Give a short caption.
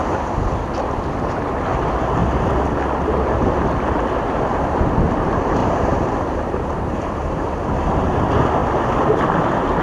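Small sea waves washing against breakwater rocks in a steady rush, with wind buffeting the microphone.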